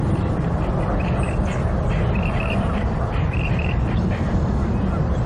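A bird calling in short notes, several in quick succession, over a steady low rumble.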